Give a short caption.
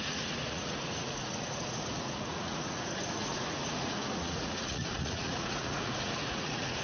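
New Holland T7.270 tractor's diesel engine running steadily under load while pulling a five-furrow plough through the soil.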